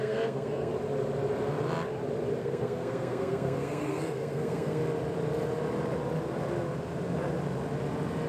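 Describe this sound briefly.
Engines of a pack of micro mini sprint race cars running together at low speed, several overlapping pitches drifting gently up and down with no hard acceleration.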